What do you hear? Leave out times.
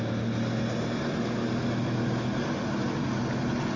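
Semi truck's diesel engine running hard under load as it pulls a weight sled, its pitch holding fairly steady.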